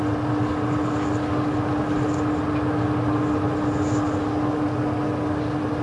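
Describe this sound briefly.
Steady electric hum of a kitchen appliance, such as a cooker-hood fan or the hob, with one constant low tone over an even whir. A few faint, scattered soft pops sit on top, as from the curry simmering in the pan.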